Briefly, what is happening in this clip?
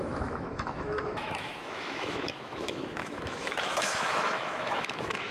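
Ice hockey play close to the goal: skate blades scraping and carving the ice, with sticks clacking.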